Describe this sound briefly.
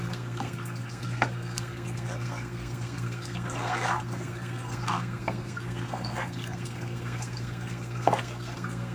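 A metal spoon stirring thick chocolate rice porridge in a pot: wet, sloppy liquid sounds with scattered clicks and scrapes of the spoon against the pan, over a steady low hum.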